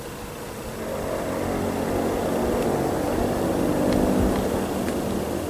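A passing road vehicle's engine, growing louder from about half a second in.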